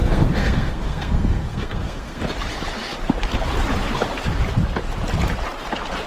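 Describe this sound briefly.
Wind rumbling on the microphone over the wash of the sea against rocks, with a few faint ticks and knocks.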